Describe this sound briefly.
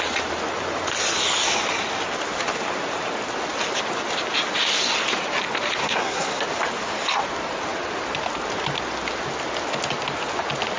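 Steady rain with computer-keyboard typing clicks scattered throughout.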